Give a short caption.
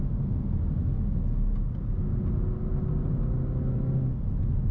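Hyundai i30 N's 2.0-litre turbocharged four-cylinder engine working hard on track.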